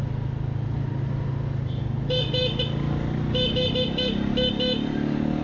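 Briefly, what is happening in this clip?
Motorcycle engine running and accelerating through the gears in city traffic, its pitch rising several times.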